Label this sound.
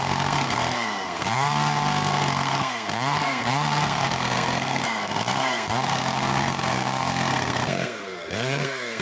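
chainsaw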